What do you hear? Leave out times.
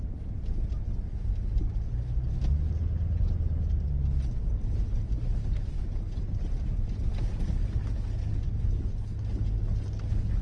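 4WD vehicle driving on a dirt track: steady engine and tyre rumble with small knocks and rattles, and wind buffeting the microphone.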